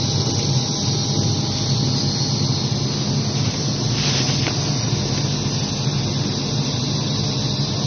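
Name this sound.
hum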